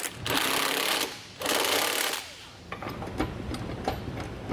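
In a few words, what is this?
impact driver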